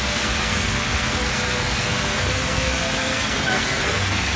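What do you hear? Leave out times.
Steady hiss of rain on a wet stone plaza, with faint crowd voices underneath.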